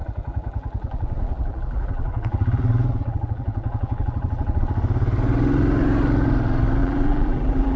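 Royal Enfield Himalayan's 411 cc single-cylinder engine running while riding. It gets louder about half a second in, and its note climbs steadily through the second half as the bike accelerates.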